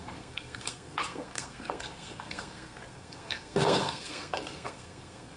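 Spoons clinking against ceramic bowls and a glass dish, with eating sounds, in scattered light clicks and one louder, longer noise about four seconds in.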